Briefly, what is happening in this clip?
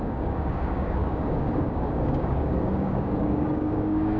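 Mazda MX-5 ND's four-cylinder engine heard through an Ulter-Sport centre-exit sports exhaust with its bypass valve closed, picked up from behind the rear bumper while driving. The revs repeatedly rise and fall over road noise.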